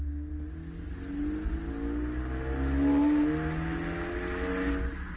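2013 Hyundai Veloster Turbo's turbocharged 1.6-litre four-cylinder accelerating through a Borla aftermarket exhaust. The exhaust note rises in pitch for about five seconds and eases off near the end.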